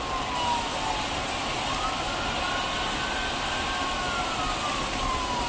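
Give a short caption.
Steady road and tyre noise heard inside a car at highway speed on a wet road, with a faint siren slowly wailing down and up over it.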